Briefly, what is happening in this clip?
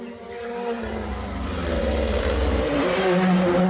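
Rally car engine accelerating hard toward the microphone and passing close, its note climbing and growing loud.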